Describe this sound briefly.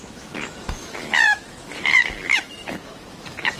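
A series of short, high-pitched animal calls.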